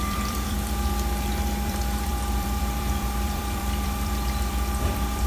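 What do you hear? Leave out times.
DM10 screw press dewatering machine running with a steady hum while it presses potato peel residue. The squeezed-out water pours continuously from its drain hose into a tub of water.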